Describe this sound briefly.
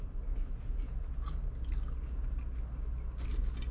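A person chewing French fries close to the microphone: soft, irregular crunches and small clicks over a steady low hum.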